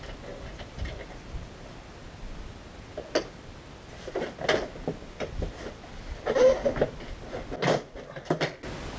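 Plastic knocks, clicks and rattles as a BMW's air-intake housing is worked loose and lifted out of the engine bay, with a few sharp clicks.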